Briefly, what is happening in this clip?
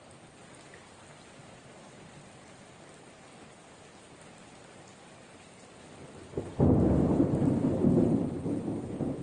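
Steady heavy rain.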